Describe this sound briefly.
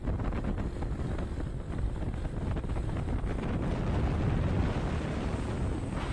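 Heavy cargo truck driving past at close range: a dense rumble of engine and tyres buried under loud wind buffeting on the microphone.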